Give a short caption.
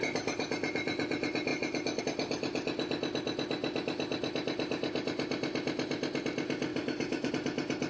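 Hydraulic breaker on a JCB backhoe loader.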